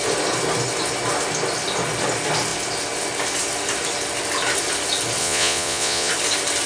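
Wire whisk beating a thin liquid sauce in a ceramic bowl: a steady watery swishing with faint ticks of the wires against the bowl.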